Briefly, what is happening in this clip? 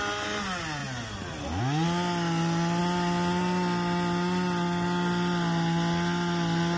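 Chainsaw running at high throttle as it carves into a standing log, its engine pitch held steady under load and dropping off briefly several times before revving back up.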